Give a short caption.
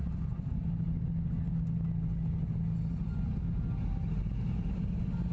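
Car engine and road noise heard from inside the cabin: a steady low rumble with a constant hum.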